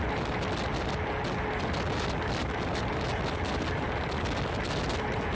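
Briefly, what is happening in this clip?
Steady rush of wind and rail noise from a moving passenger train, heard at an open carriage window, with wind buffeting the microphone. A faint steady tone runs underneath.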